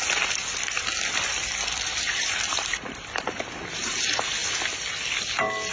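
Pink sugar syrup boiling and sizzling hard in a large wok as popcorn kernels are poured in and stirred with a metal spatula, with a few sharp clicks. Near the end a short pitched squeak sounds, broken into a few pieces.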